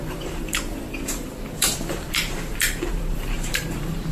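Close-up chewing of crisp green mango: a run of sharp wet mouth clicks and crunches, about one every half second.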